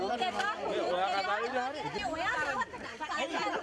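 Overlapping speech: several people talking at once in a heated exchange.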